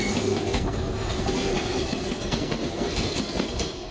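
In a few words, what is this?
train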